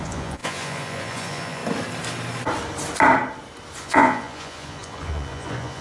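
Kitchen knife slicing through a tomato and knocking down onto a wooden end-grain cutting board: two sharp strikes about a second apart, starting a little after three seconds in.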